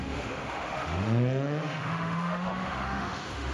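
Holden VY Commodore S's V6 engine revving hard as the car slides sideways on a wet surface, over the hiss of skidding tyres. The revs climb about a second in, hold, dip briefly just before the end and climb again.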